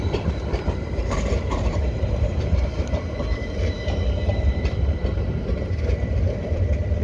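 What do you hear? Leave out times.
Articulated low-floor tram rolling past on curved track: the wheels rumble on the rails and give thin, steady squealing tones from the wheel–rail contact, which die away as the tram moves off.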